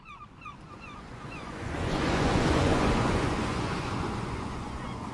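Ocean surf swelling and easing back, the swell rising about two seconds in and again near the end. A run of short falling chirps fades out over the first second and a half.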